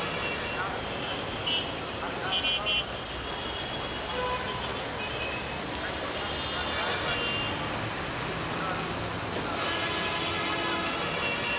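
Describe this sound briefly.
Busy street noise of traffic and voices.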